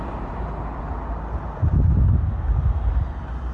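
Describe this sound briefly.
Steady road and tyre noise from a car moving along a dual-carriageway ring road, heard from inside the car.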